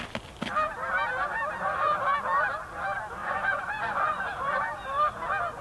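A large flock of geese flying over, many overlapping honking calls at once. The calls start about half a second in and stop shortly before the end. Before them come a few footsteps on snow.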